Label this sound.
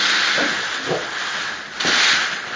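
hiss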